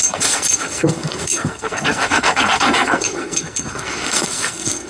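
A dog panting in quick, rapid breaths close to the microphone, loudest about two to three seconds in, with small clicks mixed in.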